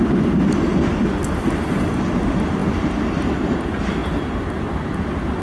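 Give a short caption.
SA109 diesel railbus pulling away over the station tracks. Its engine and wheels make a low rumble that slowly fades as it recedes.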